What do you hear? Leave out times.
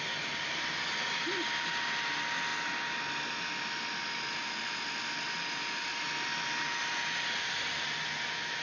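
3D printer running a print: a steady whir of its fans and motors with a faint steady whine.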